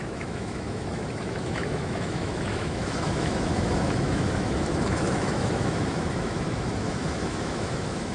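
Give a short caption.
Ocean surf breaking and washing up the beach, swelling and easing in waves, with wind buffeting the microphone.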